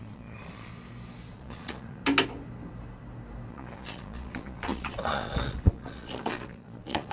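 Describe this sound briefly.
Light clicks and knocks of a screwdriver and metal door-frame parts being handled.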